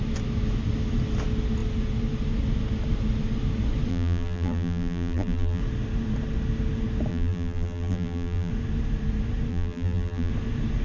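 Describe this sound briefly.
Steady rush of air over a sailplane in gliding flight, heard from inside the cockpit.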